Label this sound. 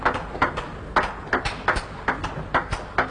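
table tennis ball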